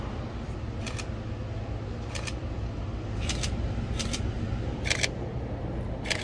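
Camera shutter firing about six times at uneven intervals, each a short sharp click, over a steady low background rumble.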